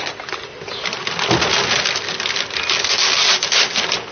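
Clear plastic bag being pulled open and handled, crinkling and rustling in irregular bursts, loudest about three seconds in.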